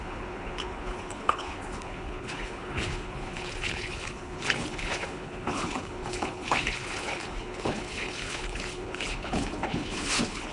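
Wooden spoon stirring and tossing spaghetti in a skillet on the stove: soft scrapes and scattered light knocks against the pan, over a faint steady hum.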